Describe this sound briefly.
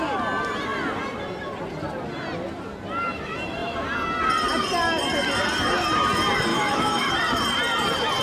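Trackside spectators shouting and cheering skaters on, many voices overlapping.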